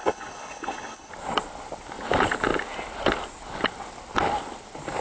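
Footsteps on gravel and broken concrete rubble at a walking pace, a short knock every second or so, with one sharper knock about four seconds in.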